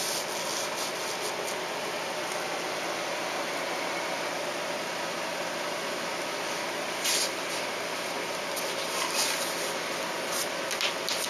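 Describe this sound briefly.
Steady background hiss of room ventilation.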